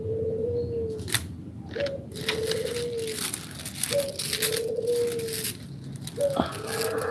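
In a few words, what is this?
dove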